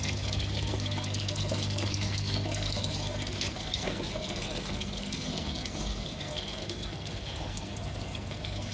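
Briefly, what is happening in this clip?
Water trickling and dripping through a recirculating hydroponic system of PVC growing pipes, a steady splashing hiss over a low steady hum.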